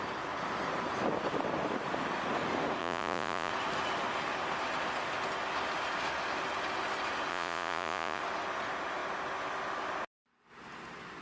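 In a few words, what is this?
train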